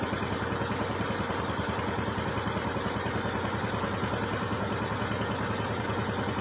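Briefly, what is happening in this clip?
Engine of a pompong, a wooden motorboat laden with logs, running steadily at an even pitch as the boat moves along a canal.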